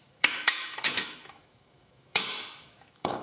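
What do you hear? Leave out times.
Hammer tapping on a socket and extension to drive a needle bearing into an aluminium motocross swingarm's pivot bore: a series of light metallic taps and clinks, seating the bearing to its recessed depth.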